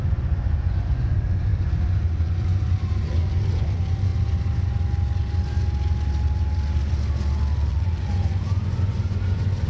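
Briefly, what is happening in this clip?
BNSF diesel freight locomotives working hard up a grade, a loud, steady, deep engine drone.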